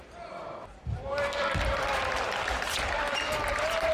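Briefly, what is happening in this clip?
Table tennis ball clicking sharply off bats and table in quick rallies.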